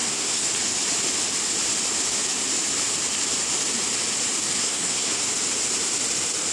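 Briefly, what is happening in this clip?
Water pouring over a concrete weir and falling into the pool below: a steady, even rush with no change in level.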